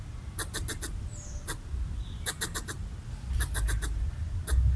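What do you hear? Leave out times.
Red squirrel chattering: repeated short trains of rapid, clicking calls, one burst after another. It is territorial alarm chatter meant to drive off a perceived threat.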